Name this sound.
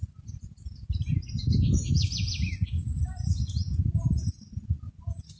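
bird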